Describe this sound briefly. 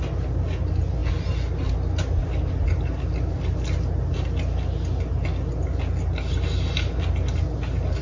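A person chewing a mouthful of toasted sandwich.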